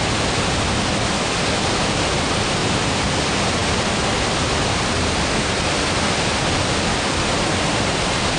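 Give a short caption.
Steady rushing roar of a waterfall pouring into its plunge pool, the river running high after rain.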